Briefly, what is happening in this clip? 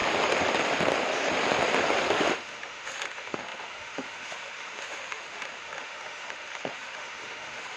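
Heavy rain pouring on broad banana leaves and plantation foliage, a dense, steady hiss.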